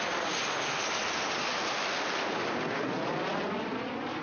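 F/A-18 Hornet fighter jet flying low overhead: loud, steady jet engine noise whose tone sweeps slowly as the aircraft passes.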